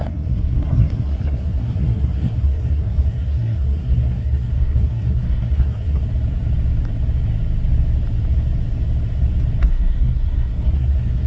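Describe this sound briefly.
Car engine running, a low steady rumble heard from inside the cabin.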